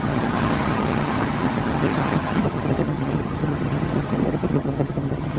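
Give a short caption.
Distant aerial fireworks shells bursting in a dense barrage: many overlapping booms running together into a continuous rumble.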